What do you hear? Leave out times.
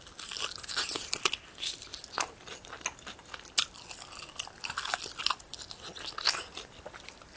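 Close-miked eating: crunching bites of crispy fried chicken and wet chewing of saucy rice cakes, fish cake and noodles, in irregular clusters of crackling bites.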